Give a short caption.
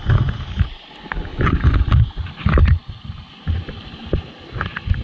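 Irregular knocks and clicks over low rumbling water noise, heard through a GoPro's waterproof housing underwater.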